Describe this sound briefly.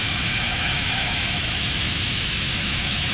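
Abrasive blast cabinet in use: the blast gun hisses steadily as it blasts silica grit against steel parts, stripping rust and old coating.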